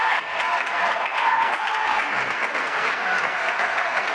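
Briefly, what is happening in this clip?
Audience applauding.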